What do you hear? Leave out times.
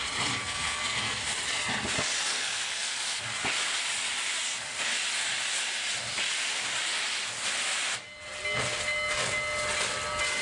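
Union Pacific 844, a 4-8-4 steam locomotive, pulling out with its train and passing close by: a constant hiss of steam over the exhaust beats.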